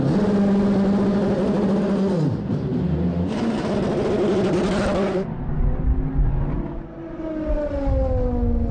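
Le Mans prototype race cars' V8 engines in a run of cut-together shots. First an engine is held at steady revs, dropping away about two and a half seconds in. Then comes a loud, harsh rush of noise that stops abruptly, and near the end a car passes at speed with its engine note falling in pitch.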